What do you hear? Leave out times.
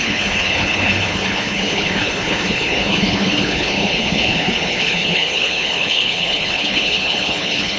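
Keelat KEAB002 cordless electric leaf blower running steadily, blowing dry leaves: a rush of air with a steady high-pitched whine from the fan motor.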